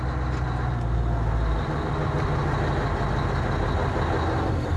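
Scania 143M's 450 hp V8 diesel pulling the truck along in a low gear, heard from inside the cab. About one and a half seconds in, the engine note steps up as it picks up revs.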